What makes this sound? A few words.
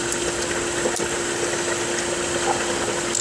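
wire cutters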